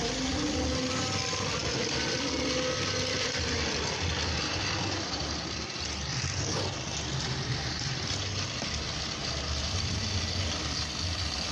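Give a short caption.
Battery-powered toy train set running on its plastic track: a steady hissing whir from the small motors and wheels.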